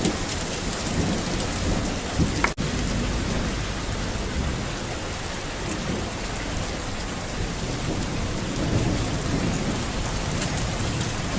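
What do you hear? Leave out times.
Steady rainstorm with rain pattering on surfaces.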